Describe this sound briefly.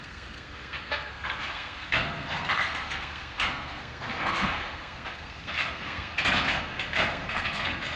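Steel-truss building frame giving way as it is pulled down with cables.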